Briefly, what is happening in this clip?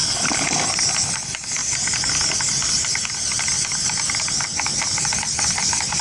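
Aerosol can of Majic tractor and implement spray enamel hissing steadily as paint is sprayed onto a tractor hood.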